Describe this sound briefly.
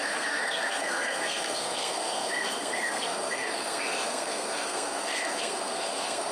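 Morning outdoor birdsong: small birds chirping, with several runs of quick repeated trilled notes, over a steady high-pitched drone and a low steady hum.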